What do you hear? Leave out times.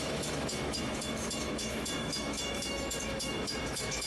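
Federal Signal mechanical railroad crossing bell ringing with rapid, even strokes over the rumble of a passing train.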